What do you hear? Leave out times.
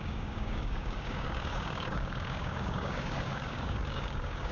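Brush Type 2 / Class 31 diesel locomotive's English Electric 12SVT V12 engine running, a heavy continuous engine sound.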